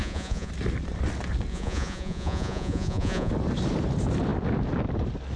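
Wind buffeting the camera microphone with a steady low rumble, over footsteps crunching in snow.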